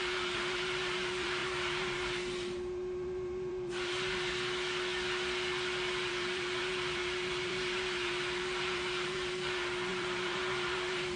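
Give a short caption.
Sandblast cabinet in use.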